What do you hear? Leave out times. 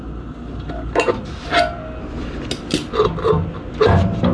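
Clanks and clicks of a wrench and pliers against a sheet-metal blower wheel and its housing while the bolt holding the wheel's hub on the motor shaft is loosened.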